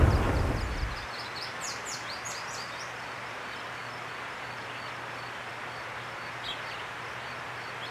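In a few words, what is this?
birds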